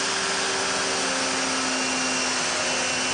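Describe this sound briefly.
Westfalia 500 W mini plunge-cut circular saw running at high speed and cutting through laminate flooring.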